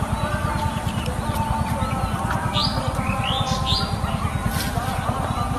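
Birds calling, with a few short rising chirps about two and a half to three and a half seconds in, over a fast, steady low pulsing.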